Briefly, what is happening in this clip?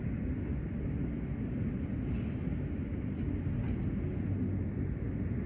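New York City subway train (MTA M train) running on elevated track, heard from inside the car.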